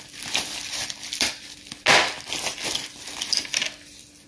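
Plastic wrapping crinkling and rustling as a small die-cast toy truck is unwrapped by hand, with irregular sharp crackles, the loudest about two seconds in, dying away near the end.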